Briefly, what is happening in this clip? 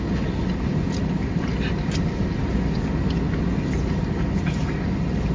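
A man chewing a mouthful of burrito, with faint wet mouth clicks now and then over the steady low hum inside a car.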